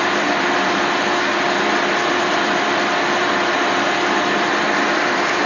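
Steady fan noise with a faint constant hum from the tattoo-removal laser equipment running between pulses, with no laser snaps.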